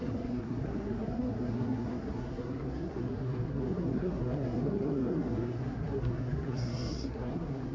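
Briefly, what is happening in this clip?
Steady low rumble of distant vehicles, swelling and fading slowly.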